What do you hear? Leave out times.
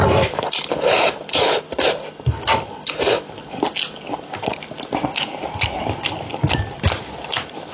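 Close-miked chewing of crunchy food.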